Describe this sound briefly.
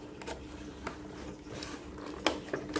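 Stiff clear plastic blister packaging being handled and opened.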